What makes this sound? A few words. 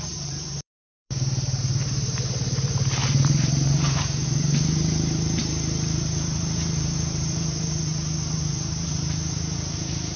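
insects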